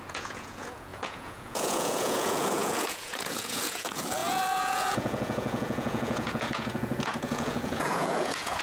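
Skateboard wheels rolling on concrete, with sharp clacks of the board popping and landing, across a few separate clips. A fast, even clatter of wheels runs through the middle.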